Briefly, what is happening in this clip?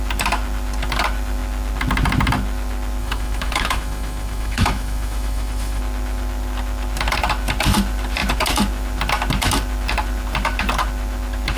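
Typing on an Acorn Electron home computer's keyboard: irregular key clicks in quick runs with short pauses, over a steady electrical hum.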